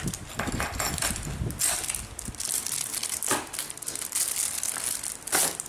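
Plastic film crinkling and rustling with scattered small clicks and knocks, as hands fit the metal clamp of a plastic grass guard onto a brush cutter's film-wrapped aluminium shaft.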